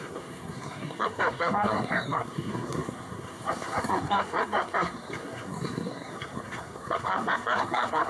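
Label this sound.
goose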